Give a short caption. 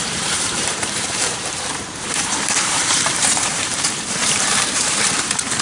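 Broad fresh leaves and stalks rustling and crinkling as a bundle of picked greens is handled and gathered, with irregular snaps and crackles.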